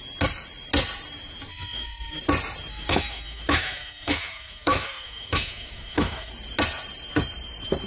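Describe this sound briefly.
Wood being chopped with a blade.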